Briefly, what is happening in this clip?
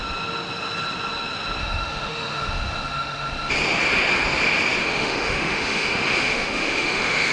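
B-2 Spirit's General Electric F118 turbofans whining as the bomber taxis, several steady whine tones over a rushing jet noise.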